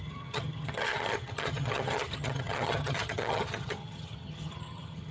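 A large knife chopping with quick, irregular strikes for about three seconds, then stopping.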